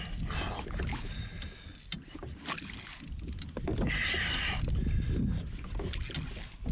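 Sea water slapping against a kayak's hull, with a wind rumble on the microphone, while a Shimano Ocea Jigger reel is cranked against a hooked fish. A brief louder rush of noise comes about three and a half seconds in.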